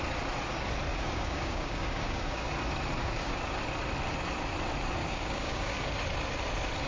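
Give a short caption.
Coleman BT200X mini bike's 196cc single-cylinder four-stroke engine running steadily while riding at speed, mixed with a constant rush of wind on the microphone.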